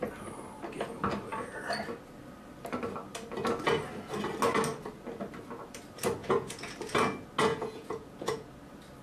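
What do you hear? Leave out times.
Metal band saw wheel and a new tire being worked over its rim by hand with a clamp and a wooden stick.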